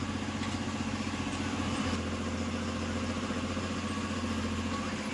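MSRTC bus's diesel engine running steadily, with an even drone that holds its pitch.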